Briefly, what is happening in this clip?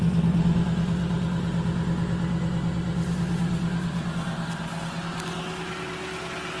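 A Toyota Tundra pickup's engine idling steadily.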